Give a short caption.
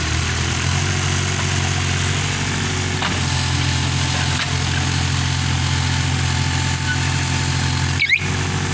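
Hyundai R30Z-9AK mini excavator's diesel engine running steadily under hydraulic load as it digs soil and swings to load a truck, its pitch shifting slightly now and then as the hydraulics work.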